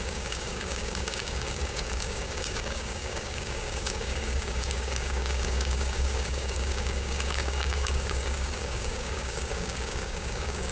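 Instant noodles in a little water sizzling steadily in a hot pan, with scattered faint clicks and crinkles as a foil sauce packet is squeezed out.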